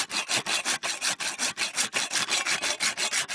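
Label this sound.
hand saw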